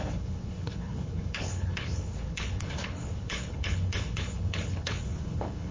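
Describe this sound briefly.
Chalk writing on a chalkboard: an irregular run of sharp taps and short scratches as the chalk strikes and drags across the board, over a steady low hum.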